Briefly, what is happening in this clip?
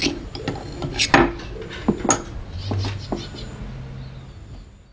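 Metal hand tools handled on a wooden drill press stand.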